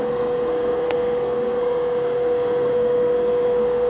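Steady electrical hum at one mid pitch over an even hiss. The sound cuts out for an instant just after the start, and a single click comes about a second in.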